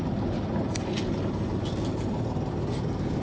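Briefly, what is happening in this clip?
River ferry's engine running steadily with a low hum, a few brief clicks and a short hiss over it.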